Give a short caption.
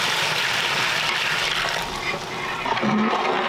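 Boiled water poured into a pan of butter-fried onion, tomato and spice masala: a steady gushing pour that starts suddenly.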